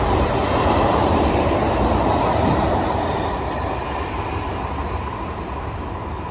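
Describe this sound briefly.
Container freight train rolling past at close range, its loaded flat wagons running steadily over the rails.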